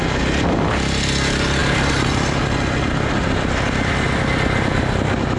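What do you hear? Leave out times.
Dirt bike engine running under way, its note shifting up and down a few times with the throttle.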